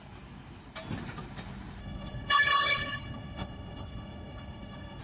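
A horn sounds once, a single high blast of about half a second, over a low rumble of road traffic.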